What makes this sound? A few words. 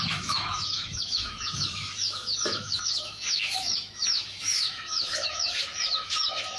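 bird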